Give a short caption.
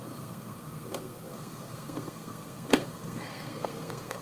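Screwdriver turning a facemask clip screw on a football helmet.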